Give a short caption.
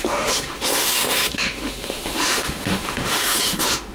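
Eating sounds at the table: fingers mixing and scooping rice and chagempomba against steel plates, with chewing in between, in irregular bursts and clicks.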